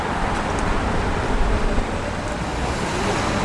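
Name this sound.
wind noise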